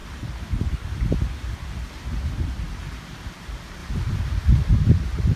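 Wind buffeting the microphone outdoors, an uneven low rumble that grows stronger in the last second or two.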